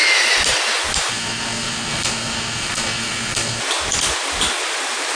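Computer mouse clicking: a series of short, separate clicks, about one or two a second, as table cells are selected and the right-click menu is opened, over a steady background hiss.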